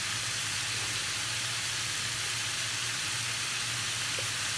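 Beef shank chunks and spice paste sizzling in a frying pan, an even, unbroken hiss with a low steady hum underneath; the meat is still partly raw and red.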